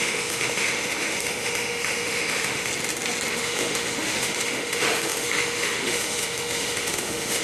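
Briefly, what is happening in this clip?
Shielded metal arc (stick) welding: the electrode's arc crackling and hissing steadily as a bead is laid.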